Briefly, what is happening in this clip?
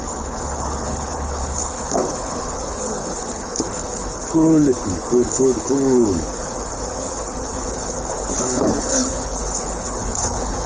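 Honeybees buzzing around an opened hive, with single bees flying close past in short glides that rise and fall in pitch. A few sharp knocks come from handling the hive's wooden cover.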